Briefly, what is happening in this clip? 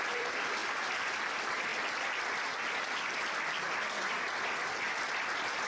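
Concert audience applauding, a dense, steady clapping of many hands that holds an even level throughout.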